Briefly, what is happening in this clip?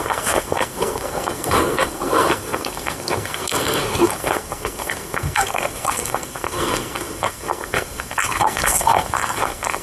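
Close-miked eating: steady chewing and crunching with wet mouth clicks and smacks.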